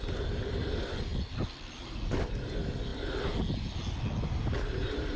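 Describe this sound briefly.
Wind buffeting the microphone of a handlebar-mounted camera as a BMX bike is ridden over dirt jumps, with the tyres rolling on packed dirt.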